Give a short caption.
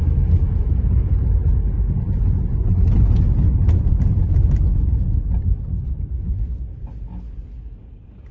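Car engine and tyres on a wet road, heard from inside the cabin while driving: a steady low rumble with the engine note climbing as the car gathers speed.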